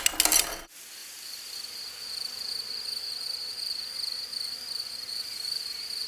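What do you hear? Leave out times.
Cricket-like insects trilling in grass, a steady pulsing high chirr.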